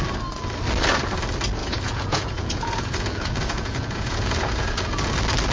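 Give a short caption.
Patrol car in pursuit on a gravel road, heard from inside the cabin: a constant heavy engine and tyre rumble, with many sharp clicks of stones striking the car. A police siren wails faintly underneath, its pitch sliding slowly down and up.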